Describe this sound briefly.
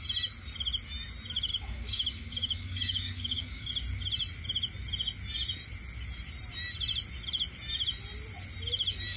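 Night chorus of crickets and other insects: steady high-pitched trilling.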